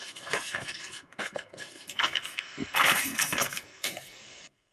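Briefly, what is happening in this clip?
Handling noise picked up by a video-call microphone.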